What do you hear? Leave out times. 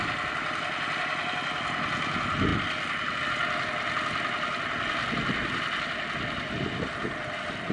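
Kubota ZT155 single-cylinder diesel engine of a two-wheel walking tractor hauling a loaded rice trailer, running steadily.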